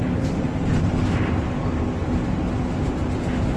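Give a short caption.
Sofia T8K-503 tram pulling away.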